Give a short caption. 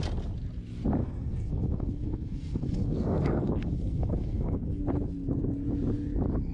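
Wind noise on the microphone, with scattered knocks and rustles as a large redfish is handled in a landing net on a boat's carpeted deck.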